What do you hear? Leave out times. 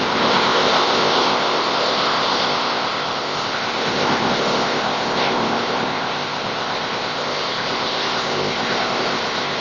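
Sea waves washing onto the beach, with wind on the microphone: a steady rushing that swells and eases.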